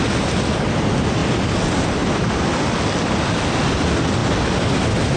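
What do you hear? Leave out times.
Sea waves breaking and washing against a rocky shore, a steady rush of surf, with wind buffeting the microphone.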